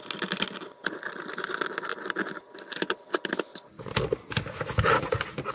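Plastic housing of a cheap robot vacuum cleaner being reassembled by hand and screwed up with a small screwdriver: a run of light plastic clicks and taps, one sharper click about half a second in. In the last two seconds there is heavier handling and knocking of the shell.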